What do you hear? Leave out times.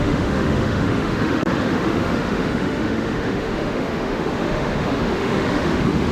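Small surf breaking and washing up a sandy beach in a steady, rushing wash, with wind buffeting the microphone.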